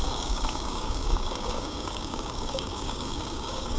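Crappie fillets frying in butter in a skillet on a small propane camp stove: a steady sizzle.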